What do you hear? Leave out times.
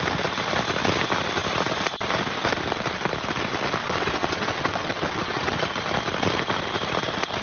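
Heavy rain falling steadily, a dense patter of drops.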